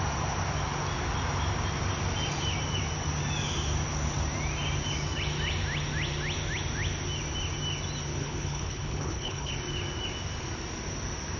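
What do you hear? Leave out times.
Outdoor ambience.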